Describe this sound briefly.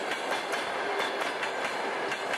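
A TEP70 diesel locomotive hauling a passenger train approaches and grows louder.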